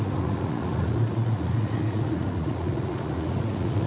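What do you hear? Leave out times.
Steady road noise heard inside a car's cabin as it cruises on a freeway: a low drone from the tyres and engine.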